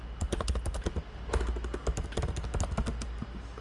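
Typing on a computer keyboard: a fast, irregular run of key clicks as a text prompt is entered.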